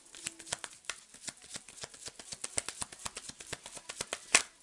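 Tarot cards being shuffled by hand: a quick, irregular run of light card clicks and riffles, with one sharper snap about four and a half seconds in.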